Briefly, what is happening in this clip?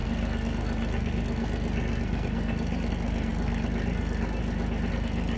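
Kubota B2320 tractor's three-cylinder diesel engine cold-starting after glow-plug preheat on a 40° day.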